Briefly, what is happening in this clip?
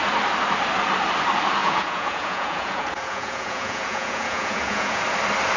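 Model trains running on a layout.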